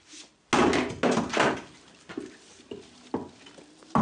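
Hatchet chopping kindling on a wooden chopping block: three sharp knocks about a second in, then a few lighter knocks.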